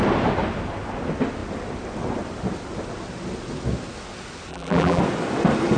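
Thunder with a rain-like hiss. A rumble starts at once and slowly fades, and a second, sharper crack of thunder comes about five seconds in.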